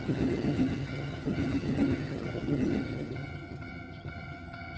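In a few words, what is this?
train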